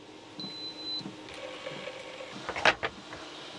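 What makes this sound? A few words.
dishes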